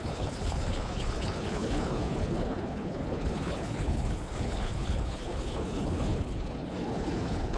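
Wind buffeting the microphone over surf breaking on the rocks, a steady rumbling noise without a break.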